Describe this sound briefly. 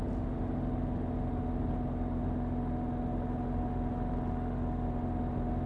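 Motorcycle engine and exhaust running at a steady cruise, the engine note holding even.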